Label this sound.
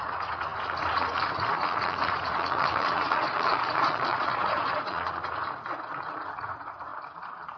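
applause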